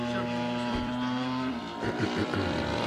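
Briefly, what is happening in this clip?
Electric motor and propeller of an Airfield T-28 radio-controlled model plane running on the ground.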